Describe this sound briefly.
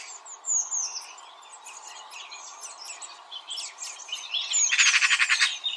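Birds chirping.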